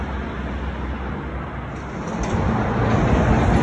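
Outdoor background noise with a low rumble that grows louder about two seconds in.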